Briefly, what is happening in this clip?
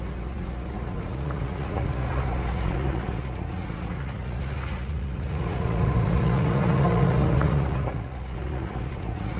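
FPV drone's motors and propellers buzzing, the pitch rising and falling as the throttle changes, with wind across the drone-mounted camera.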